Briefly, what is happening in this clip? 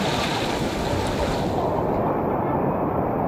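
Wind roaring over the microphone of a motorcycle at speed (a Benelli TRK 502X), steady and loud.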